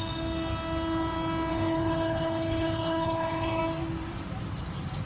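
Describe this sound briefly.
Vande Bharat Express (Train 18) sounding its horn as it approaches: two long, steady single-pitched blasts.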